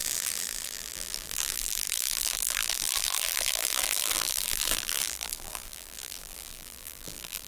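A baseball card pack wrapper (2019 Panini Stars & Stripes) being torn open and crinkled, loudest from about two and a half to four and a half seconds in, then dying away to faint rustling as the cards come out.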